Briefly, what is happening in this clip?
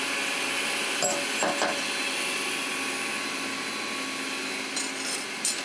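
CNC vertical milling machine cutting titanium knife scales with an end mill under flood coolant, heard as steady machine-shop running noise.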